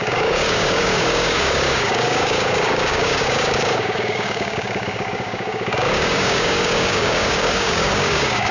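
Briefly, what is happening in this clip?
Dirt bike engine running as the bike is ridden, its pitch wavering with the throttle.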